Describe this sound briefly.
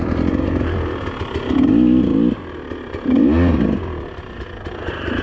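KTM enduro dirt bike engine revving in repeated short surges.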